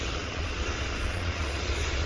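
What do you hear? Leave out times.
Milwaukee battery-powered leaf blower running steadily, its jet of air blowing dry leaves off a dirt path.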